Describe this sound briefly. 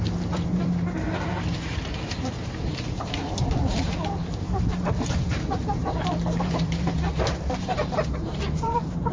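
Hens clucking in low, drawn-out murmurs as they peck at Swiss chard.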